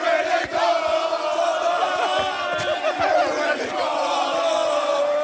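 Crowd of football fans chanting in unison, many male voices singing a loud chant on long held notes.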